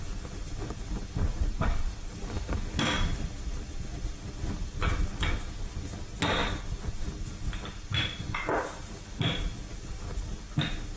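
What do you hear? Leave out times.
Wooden rolling pin rolling out pastry dough on a wooden board: a low rumbling roll with a dozen or so sharp, irregular knocks.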